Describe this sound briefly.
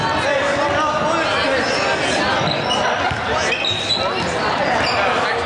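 Players calling and shouting to each other across an echoing gymnasium during a handball game, with a ball bouncing and thudding on the hardwood floor and short high sneaker squeaks.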